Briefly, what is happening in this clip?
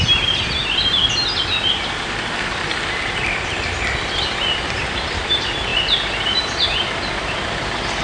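Birds chirping over a soft outdoor hiss.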